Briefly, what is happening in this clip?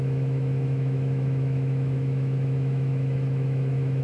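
Steady drone of a turboprop airliner's engines and propellers heard from inside the cabin: a loud, unchanging low hum with fainter steady tones above it over a rushing background.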